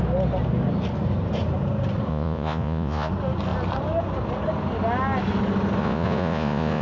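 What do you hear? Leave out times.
City bus running.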